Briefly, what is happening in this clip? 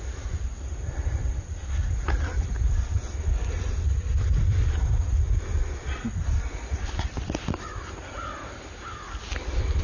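Outdoor ambience: a steady, high-pitched insect drone runs throughout.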